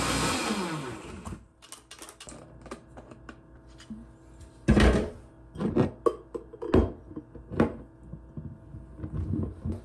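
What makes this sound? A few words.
blender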